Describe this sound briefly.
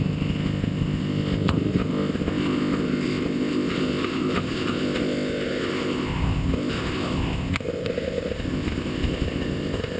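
Dirt bike engine running close-up while riding a rough track, its note rising and falling with the throttle and gear changes.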